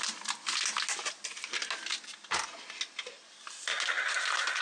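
Crinkling and rustling of an MRE drink-powder pouch being handled, with a single knock about halfway through and a quieter stretch before the crinkling picks up again.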